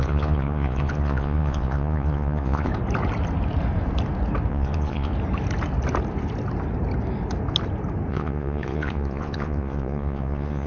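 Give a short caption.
Small irregular splashes and laps of water against a stand-up paddleboard on choppy lake water, over a steady low rumble of wind on the microphone.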